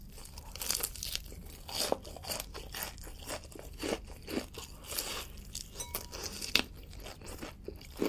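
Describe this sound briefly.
Close-miked crunching and chewing of crispy fried food.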